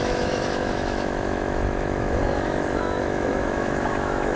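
Radio-controlled model aircraft engine running steadily, with a buzzing, many-toned drone that wavers a little in pitch in the second half.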